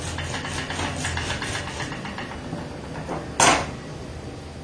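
Half a lemon being twisted on a plastic hand citrus juicer: a quick run of rubbing strokes, about four a second, that fades after about two seconds. A single sharp knock about three and a half seconds in.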